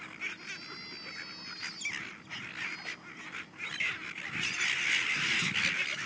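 A flock of silver gulls mobbing scattered hot chips: many overlapping squawking calls and flapping wings, growing louder and denser from about four seconds in.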